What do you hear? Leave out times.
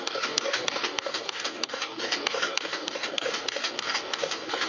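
Duplo business card cutting module running.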